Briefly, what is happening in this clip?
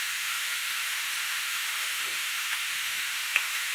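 Pork ribs frying in oil in a pan, a steady sizzle, with a few sharp knocks of a wooden spatula against the pan as the ribs are turned.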